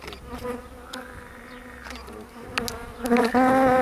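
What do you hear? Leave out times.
Honeybees buzzing steadily over an open hive.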